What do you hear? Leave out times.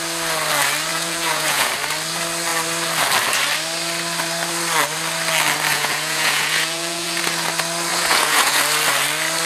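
Elecicopo 21V cordless string trimmer's electric motor whining as its plastic blades cut tall grass.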